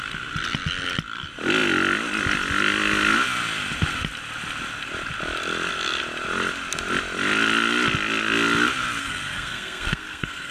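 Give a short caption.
Motocross bike engine heard on board, revving up again and again as the rider accelerates down the straights, with the pitch climbing each time and dropping away as the throttle is shut. Sharp knocks and clatter from the bike hitting ruts and bumps come through now and then.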